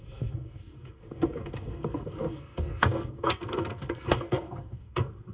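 Metal wrenches clicking and knocking against a propane line fitting as it is broken loose, a string of irregular sharp clicks.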